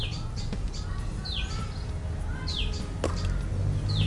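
A bird repeating a short downward-sliding call about every one and a half seconds, over a steady low rumble and a couple of sharp clicks.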